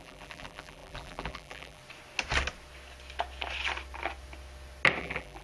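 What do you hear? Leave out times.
Scattered plastic clicks and crinkling as a spray gun's disposable cup liner is handled and squeezed to empty out the leftover sealer.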